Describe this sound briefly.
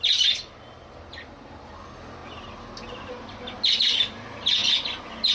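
Caged budgerigars chirping and squawking: short, harsh, high calls repeated in quick runs, with a few brief lulls.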